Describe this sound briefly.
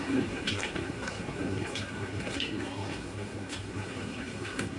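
Wet, sticky eating sounds: fingers squishing and mixing rice into egg omelette curry on plates, with lip smacks and chewing, as many short irregular clicks over a steady low hum.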